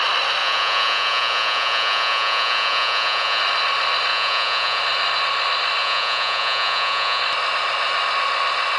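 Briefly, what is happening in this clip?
Sound decoder playback through the small speaker of a Roco H0 scale TEE RAm diesel railcar model.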